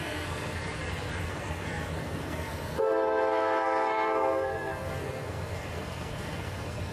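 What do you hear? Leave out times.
Norfolk Southern and Union Pacific diesel freight locomotives rumbling past.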